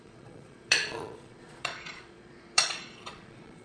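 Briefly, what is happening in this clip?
A metal spoon knocking against a plate as chopped potato and vegetable pieces are pushed off into a steel pot.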